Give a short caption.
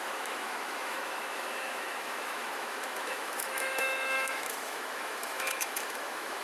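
White's Goldmaster GM3 metal detector giving several short target beeps as its search coil sweeps over bedrock.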